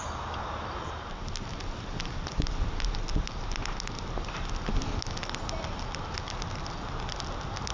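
Wood campfire crackling, with sharp, irregular pops that set in about one and a half seconds in over a steady hiss.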